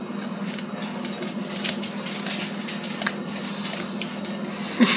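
Scissors snipping through a thick cloth: faint, irregular short clicks over a low steady hum, with one brief louder sound near the end.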